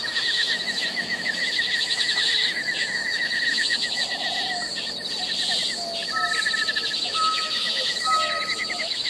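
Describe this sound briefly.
Insects trilling steadily in two high-pitched bands, with birds calling over them.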